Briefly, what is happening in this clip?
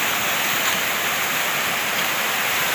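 River rapids rushing over rocks: a steady hiss of fast shallow water.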